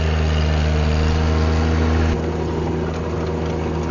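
John Deere 1025R sub-compact tractor's three-cylinder diesel engine running at a steady speed. It turns slightly quieter and thinner in the low hum a little under two and a half seconds in.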